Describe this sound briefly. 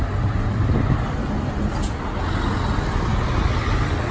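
Road traffic passing on a city street.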